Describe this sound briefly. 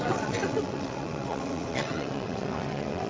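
Steady running noise of a metro train heard from inside a crowded passenger carriage, with passengers' voices over it.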